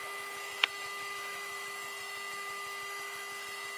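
Steady cabin hum of a Boeing 737-800 airliner with its doors closed, holding several constant tones over a faint hiss. A single sharp click comes a little under a second in.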